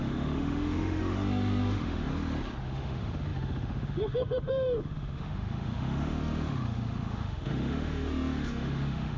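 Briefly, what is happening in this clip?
Husqvarna 300 two-stroke dirt bike engine revving up and down as it is ridden along a rough trail, its pitch rising and falling again and again.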